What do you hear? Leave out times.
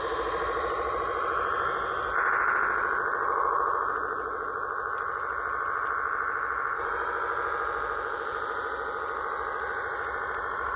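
Radio-controlled model tractor driving and pulling a disc harrow through soil.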